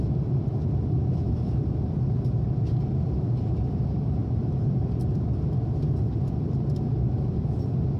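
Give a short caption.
Steady drone of an Airbus A330-300 airliner cabin at cruise altitude, engine and airflow noise with a strong low hum.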